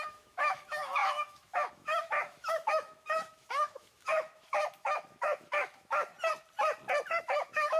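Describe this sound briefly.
Beagles baying, giving tongue in quick, repeated barks as they run a rabbit's scent trail.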